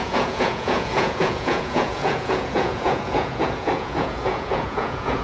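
Baldwin compound steam cog locomotive of the Manitou and Pike's Peak Railway working under steam, its exhaust chuffing with a hiss in a steady rhythm of about four beats a second, growing a little fainter near the end as it passes.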